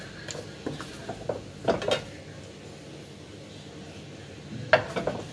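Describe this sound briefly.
Wooden spatula knocking and scraping against a stainless-steel frying pan and a ceramic plate as cooked prawns are scooped out and served, giving scattered clinks and taps.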